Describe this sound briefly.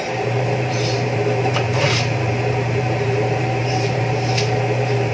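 Covered pot heating on a lit gas stove burner.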